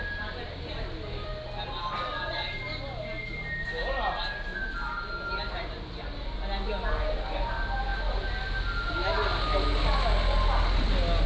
九井路, Lieyu Township - Walking in the Street
In the street, Birds singing, Traffic Sound, Market, Garbage truck
福建省, Mainland - Taiwan Border, 4 November 2014